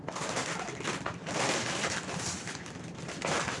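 A 500-piece cardboard jigsaw puzzle's pieces being tipped out of their box and foil wrapping onto a table: a dense rustle and clatter of many small pieces, swelling louder twice.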